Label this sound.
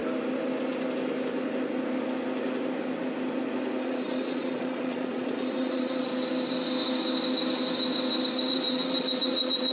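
lathe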